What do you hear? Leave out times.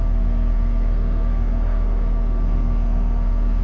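An engine idling steadily: a loud, even low drone with a few constant tones riding above it.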